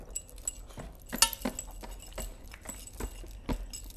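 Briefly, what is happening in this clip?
Close-up eating sounds: a person chewing and biting fish eaten by hand, with scattered sharp clinks and jingling of metal rings and bracelets against a steel platter.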